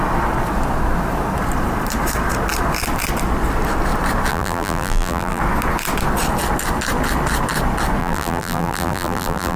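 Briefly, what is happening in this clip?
Eastern cottontail rabbit chewing a raw kale stem close to the microphone.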